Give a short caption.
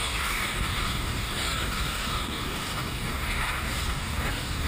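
Steady scraping hiss of a rider sliding down a packed-snow slope, with wind rushing over the microphone; the hiss swells slightly now and then as the rider turns.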